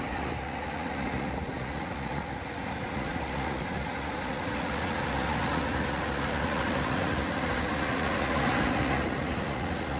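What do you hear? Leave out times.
Jet engines of landing Boeing 737-800 airliners, CFM56-7B turbofans, running steadily with a constant whine over the engine noise.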